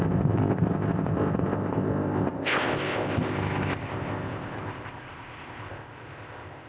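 Artillery shell explosion, a heavy rushing rumble with a sharper burst of noise about two and a half seconds in, then slowly dying away.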